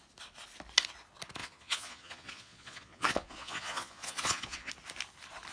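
White cardboard box and inserts being handled and opened: scattered rustles, scrapes and sharp snaps of card flaps, the loudest about half a second in and again past the middle.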